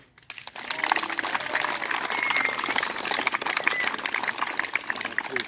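Applause from a crowd of spectators and lined-up players, many hands clapping at once, starting about half a second in and holding steady.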